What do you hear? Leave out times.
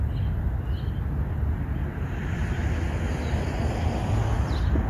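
Outdoor ambience.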